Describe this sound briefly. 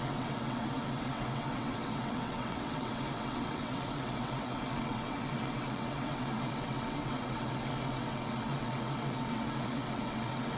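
Steady drone of an aircraft in flight, heard from aboard the chase plane: constant engine and airflow noise with a low hum and a few steady whining tones, unchanging throughout.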